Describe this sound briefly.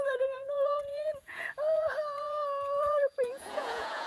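A woman's drawn-out whining cries without words, several in a row, each held on one high, wavering pitch.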